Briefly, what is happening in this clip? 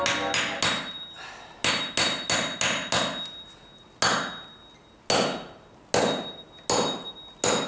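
Hammer driving common steel nails through a thick paperback into an oak block.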